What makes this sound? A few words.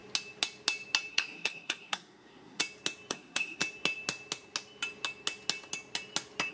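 knife tapping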